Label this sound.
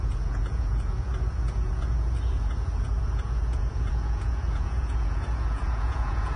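ambient noise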